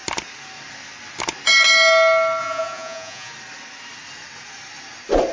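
Steel sawmill machinery clanging: a couple of light double clicks, then one loud metallic clang that rings for about a second and a half. A dull thump follows near the end.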